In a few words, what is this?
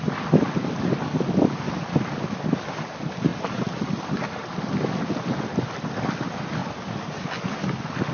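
sailboat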